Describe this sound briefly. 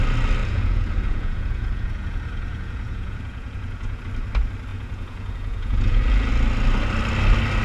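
2003 Polaris Sportsman 500 HO 6x6's single-cylinder four-stroke engine running under throttle.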